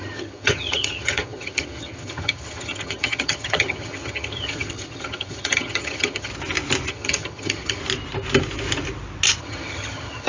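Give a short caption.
Light metallic clicks and taps of a screwdriver and loose screws against the cast alloy side cover of a Tomos moped engine as the case screws are worked out.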